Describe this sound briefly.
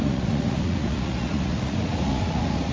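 A steady low rumble of background noise, with no distinct event standing out.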